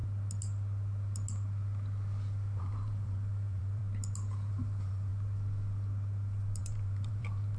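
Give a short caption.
Computer mouse clicking.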